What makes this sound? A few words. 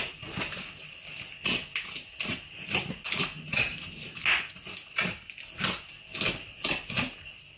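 slime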